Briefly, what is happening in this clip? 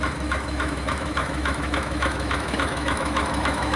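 A small single-cylinder horizontal steam engine (2.75-inch bore, 4-inch stroke, with flyball governor) running at steady speed with a rapid, even mechanical beat, gradually getting fainter.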